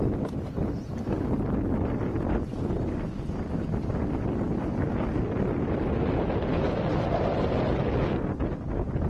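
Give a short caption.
Wind buffeting the microphone, rising and falling in gusts, over water splashing and sloshing as buckets of water are tipped into a small open boat to swamp it.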